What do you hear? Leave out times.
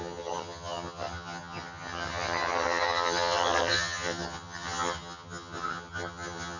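RC monster truck driving hard on loose dirt: its motor revs in repeated surges with rising and falling pitch, mixed with tyres scrabbling and throwing dirt, the sound swelling and fading as it accelerates and moves around the track.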